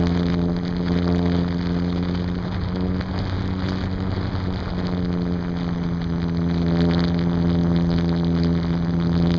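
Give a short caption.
RC plane's motor and propeller running with a steady drone at near-constant throttle, heard through a camera taped to the airframe, with wind rushing over the microphone.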